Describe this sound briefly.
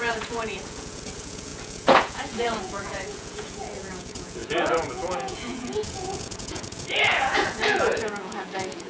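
Indistinct talk and chatter of adults and a small child in a room.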